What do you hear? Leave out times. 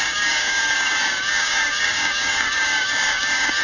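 Handheld angle grinder grinding the rust-pitted steel face of an antique hatchet head: a steady high motor whine over a constant hiss of the disc on the steel. The pitting is deeper than a hand file could get through, so it is being ground out.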